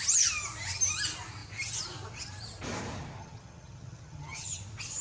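High-pitched squeals and chirps from young long-tailed macaques, a quick cluster of rising and falling cries in the first second and a half, then a few fainter ones later.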